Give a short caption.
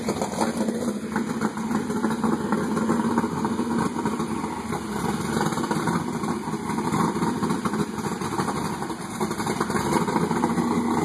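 A 1940 Studebaker coupe drag car's engine idling steadily, loud and unbroken.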